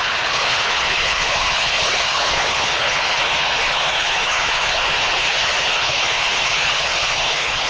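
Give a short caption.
Boeing 737-900ER's CFM56 turbofan jet engines running as the airliner rolls along the runway.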